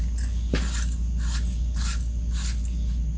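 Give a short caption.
Small metal parts handled in gloved hands: the threaded halves of an adjustable clutch throwout bearing being turned together, giving light metallic clicks and scrapes.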